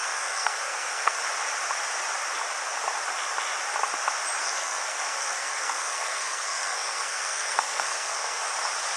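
Mountain river running steadily over rocks, a continuous rushing hiss, with small scattered ticks of water on stone.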